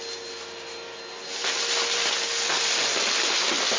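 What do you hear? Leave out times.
Shark upright vacuum cleaner running on carpet with a steady motor whine, sucking up small pieces of cut cardboard that rattle and crunch through the brushroll.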